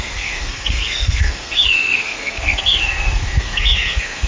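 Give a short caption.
Birds singing at dawn.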